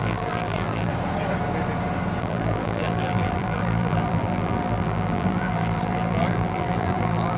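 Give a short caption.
Vaporetto (Venetian water bus) engine running steadily at cruising speed, heard from inside the passenger cabin as a loud, even drone with a steady whine.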